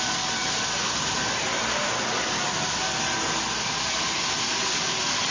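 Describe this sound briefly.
Steady hiss and whine of shop machinery running continuously, with a few steady hums under it.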